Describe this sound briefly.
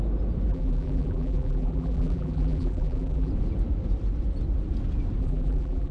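Airbus A319 cabin noise during landing, heard from a window seat over the wing: a steady, loud rush of airflow and engine noise.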